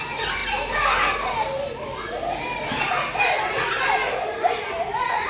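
A group of young children shouting and calling out at play, many voices overlapping.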